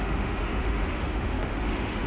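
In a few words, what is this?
vehicle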